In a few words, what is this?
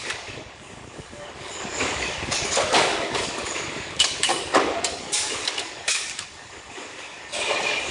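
punch press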